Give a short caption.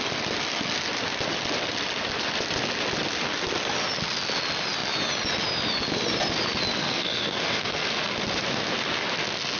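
New Year fireworks and firecrackers going off all over the city at once: a dense, unbroken crackle and popping with scattered louder bangs. A few high whistles falling in pitch are heard now and then.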